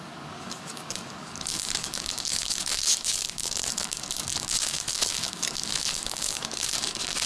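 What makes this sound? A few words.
card pack wrapper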